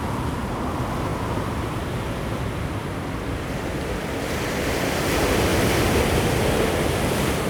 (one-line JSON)
{"title": "Jilin Rd., Taitung City - Standing on the embankment", "date": "2014-09-06 08:48:00", "description": "Standing on the embankment, Waves, Fighter, Traffic Sound, The weather is very hot\nZoom H2n MS+XY", "latitude": "22.79", "longitude": "121.18", "altitude": "9", "timezone": "Asia/Taipei"}